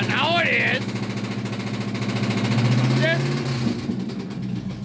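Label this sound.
car engine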